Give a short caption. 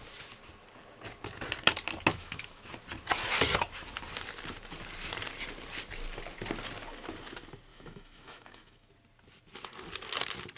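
Sealed cardboard shipping case being opened by hand: tape and cardboard tearing, flaps rustling and scraping, with a few sharp knocks.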